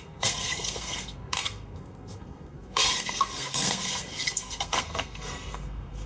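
Plastic spatula and spoon stirring in a stainless steel mixing bowl, with a few sharp clinks against the metal, the loudest a little past two and a half and three and a half seconds in.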